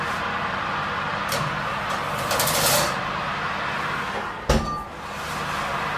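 Metal kitchen tools scraping and clinking against a wall oven's rack as a round pizza peel slides a khachapuri in and is drawn back out, with one sharp metal clang about four and a half seconds in, over a steady rushing noise.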